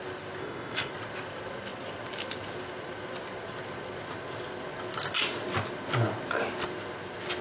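Small plastic clicks and taps from a plastic pry tool working a ribbon-cable connector in an opened laptop: a light click about a second in, then a cluster of clicks and taps around five to seven seconds, the loudest among them.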